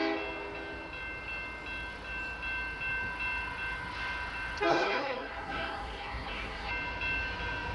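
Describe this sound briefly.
Diesel freight locomotive horn sounding a chord of several notes in a series of blasts, three long and two short, for a grade crossing, over the steady rumble and clickety-clack of freight cars rolling past.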